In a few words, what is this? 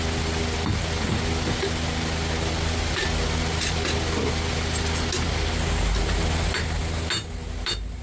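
hammer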